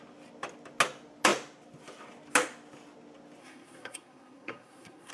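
Thin sheet-metal rear I/O shield being pressed into a computer case's back panel: a series of sharp metallic clicks and snaps as it seats in the opening, the loudest three about one, one and a half and two and a half seconds in. A faint steady hum runs underneath.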